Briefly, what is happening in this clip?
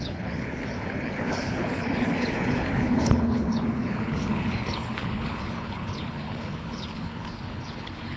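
Outdoor ambience.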